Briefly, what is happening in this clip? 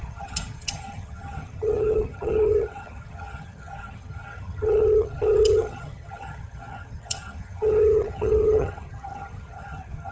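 Australian telephone ringback tone.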